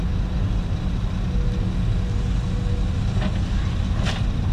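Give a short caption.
Diesel engines of a crawler excavator and Shacman dump trucks running steadily, with crushed stone now and then clattering into a steel truck bed.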